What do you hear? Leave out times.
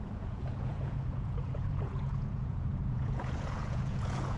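Wind rumbling on the microphone over surf at the shore.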